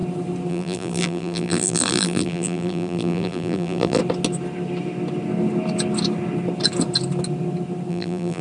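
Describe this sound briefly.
Small plastic model parts and a hot glue gun being handled on a workbench: a few light knocks and clicks.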